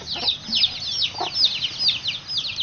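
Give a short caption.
A brood of chicks peeping continuously, a rapid overlapping stream of high, falling peeps, with a hen's lower clucks now and then.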